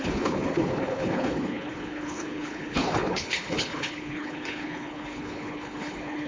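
CNC tube-bending machine running with a steady hum, with sharp metal clanks and knocks over it, a cluster of them about two and a half seconds in and another near the end.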